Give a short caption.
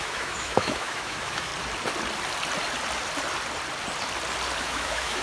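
River water flowing steadily under and around a flood-control gate bridge, a continuous rushing sound that grows a little louder mid-way, with a few faint clicks.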